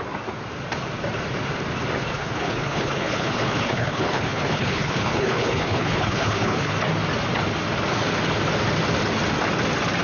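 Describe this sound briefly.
A small narrow-gauge diesel locomotive running, its engine hum mixed with the rumble of the train.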